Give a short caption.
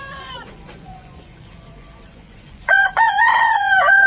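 Rooster crowing.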